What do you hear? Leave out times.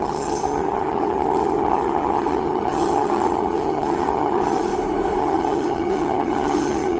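Subway train rolling along its tracks through a tunnel: a loud, steady rumble with a droning hum, and light rail clicks throughout.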